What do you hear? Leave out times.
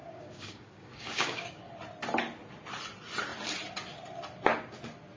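Sharp clicks and paper rustling as a sheet of sandpaper is wrapped round a sanding drum and fixed with a plastic one-handed bar clamp.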